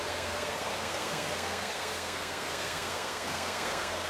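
Steady, even rushing noise of a pool during a water polo match, water and hall echo blended into one wash with no single event standing out.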